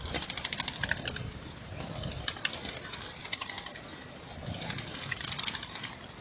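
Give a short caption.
Eared doves' wings flapping in rapid flurries as the birds fly in and past, over a steady high-pitched buzz in the background.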